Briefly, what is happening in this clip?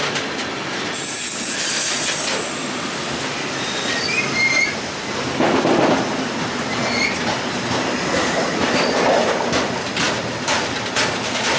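Freight train of tank wagons rolling past close by.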